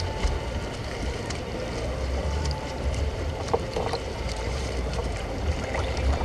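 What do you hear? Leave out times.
Water lapping and splashing against a kayak's plastic hull as it moves through choppy water, over a low rumble, with a few sharp knocks.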